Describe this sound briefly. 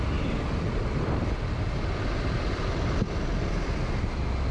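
Motorcycle running at a steady cruise, its engine note under a constant rush of wind and road noise, with no gear changes or sharp revving.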